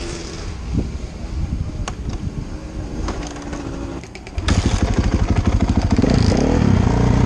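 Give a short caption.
A few light clatters.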